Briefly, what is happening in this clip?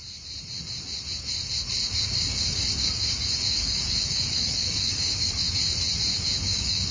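A dense chorus of chirring insects, high-pitched and rapidly pulsing, with a low rumble underneath.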